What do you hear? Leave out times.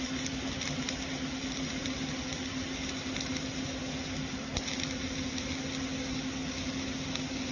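Flux-cored arc welding arc with CO2 shielding gas burning continuously through a root pass: an even crackling sizzle with a steady low hum underneath.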